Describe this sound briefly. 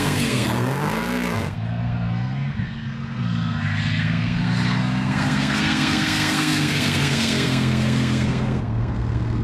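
V8 performance cars accelerating hard down a runway drag strip, the engine note climbing through each gear and dropping back at each shift.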